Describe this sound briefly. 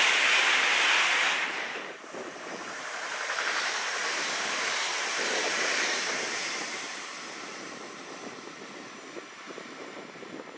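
An ICE high-speed electric train passing close by at speed.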